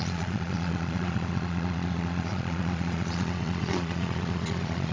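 An engine idling steadily, a low even hum, with a single sharp click about three and a half seconds in.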